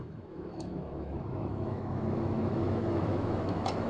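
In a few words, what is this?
motorcycle gears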